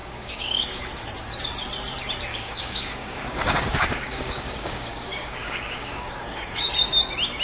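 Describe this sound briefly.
Small birds chirping and singing: quick series of short, high notes and falling phrases, several voices overlapping.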